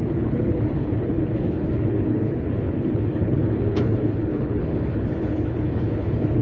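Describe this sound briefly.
Steady road and engine noise of a car cruising at highway speed, heard from inside the car.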